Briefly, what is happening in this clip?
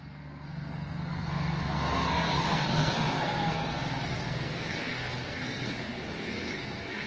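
A passenger train headed by two DB class 218 diesel locomotives approaching and passing close by.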